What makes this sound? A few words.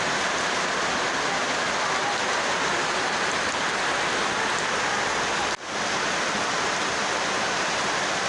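rain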